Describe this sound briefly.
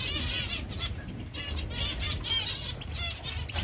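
A crowded aviary flock of zebra finches and canaries chirping and chattering without pause, a dense mass of rapid high calls, with wings fluttering among the perches. A few short, lower, held calls stand out now and then.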